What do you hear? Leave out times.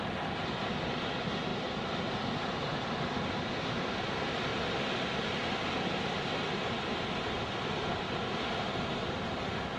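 Wind buffeting the microphone over waves breaking on the beach, a loud, steady rushing noise.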